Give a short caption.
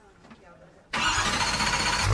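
Koenigsegg Agera RS's twin-turbo V8 starting.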